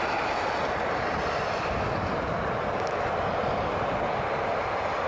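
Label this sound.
jet engine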